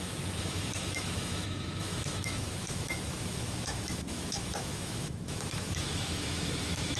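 Push buttons on a conference-table microphone control panel clicking, pressed and released in quick pairs about seven times over a faint steady hum.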